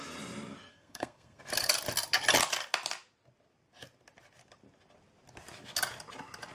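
Screwdriver prying at the seam of a plastic external hard-drive enclosure: a scrape, then a dense run of sharp cracks and clicks about one and a half seconds in as the case's clips give, and more clicking near the end.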